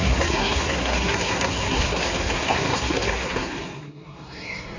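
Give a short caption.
Small tiered fountain trickling, its liquid dribbling from a spout down through stacked wooden tubs in a steady splashing stream.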